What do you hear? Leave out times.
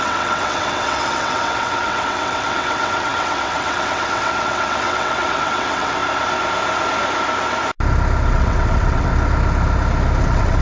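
SEPTA Media–Sharon Hill Line light-rail trolleys moving slowly past, with a steady high whine from the cars over the rumble of wheels on rail.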